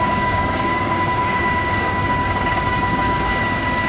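Steady mechanical drone and hiss with a constant high whine held on one pitch, unchanging throughout.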